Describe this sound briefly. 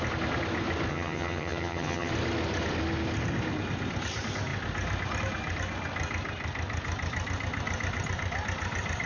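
Yanmar YM2700 small tractor's diesel engine pulling a heavily loaded trailer.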